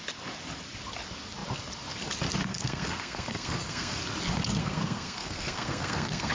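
A team of Canadian Inuit sled dogs running on a packed snow trail: a busy, uneven patter of paws hitting snow as the sled rides along behind, with short clicks and rattles from the dogs' chain leads and harness.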